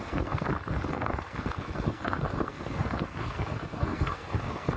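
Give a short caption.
Wind rushing over the microphone of a handlebar-mounted camera on a road bike moving at speed: a loud, steady rush.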